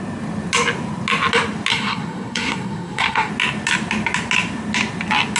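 A small metal spoon clinking against the inside of a mug while stirring a matcha latte: quick, irregular clinks with a slight ring, starting about half a second in and coming faster in the second half.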